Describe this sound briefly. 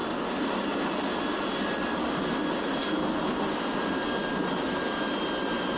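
Keio 7000 series electric train heard from inside its field-chopper motor car, running along the line. A steady rumble of wheels on rail carries a whine from the traction motors and gears that slowly falls in pitch, with a few sharp clicks from the track.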